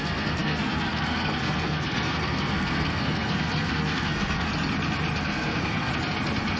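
Car ferry's engines and bow-ramp machinery running steadily and loudly as the ramp is lowered onto the quay, with a brief louder jolt at the very end as it lands.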